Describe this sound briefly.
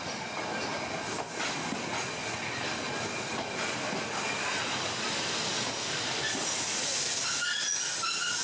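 A Fukui Railway 770-series two-car articulated tram runs along the platform at low speed with steady wheel and rail noise and a few sharp clicks over rail joints.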